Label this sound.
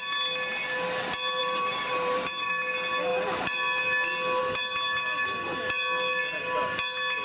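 steam locomotive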